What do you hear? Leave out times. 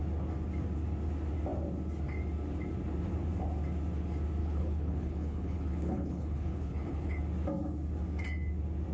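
Heavy anchor chain coming down into the chain locker as the anchor is heaved up.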